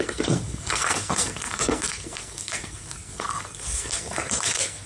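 A child chewing a mouthful of avocado maki sushi close to the microphone: irregular soft wet smacks and clicks of the mouth.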